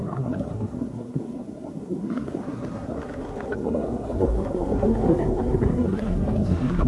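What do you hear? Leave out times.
Low, rumbling underwater ambience of surging water, with scattered faint clicks.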